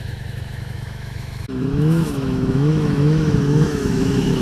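A snowmobile engine runs with a low rumble. Just under two seconds in it suddenly gets louder, and its pitch wavers up and down with the throttle.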